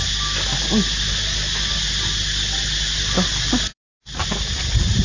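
Steady high-pitched insect drone with a few short, faint calls. The sound cuts out completely for a moment about four seconds in.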